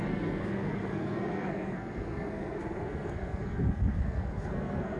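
Wind buffeting the microphone: a steady rumbling rush with a few low thumps about four seconds in and near the end. A low steady hum fades out over the first couple of seconds.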